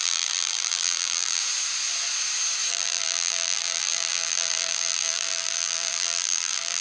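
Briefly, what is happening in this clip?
Angle grinder running steadily with a high whine, grinding down the plastic tabs and ribs inside a 2006 Dodge Charger grille insert.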